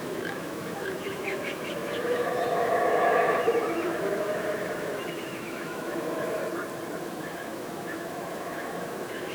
Peten, Guatemala - Howler monkeys in El Mirador